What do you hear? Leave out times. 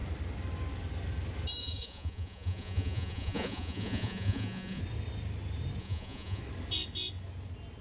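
Auto-rickshaw engine running with a steady low rumble in stop-and-go traffic, while vehicle horns honk.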